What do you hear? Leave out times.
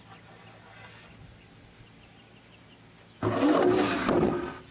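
A long wooden board dragged and set down on a wooden deck.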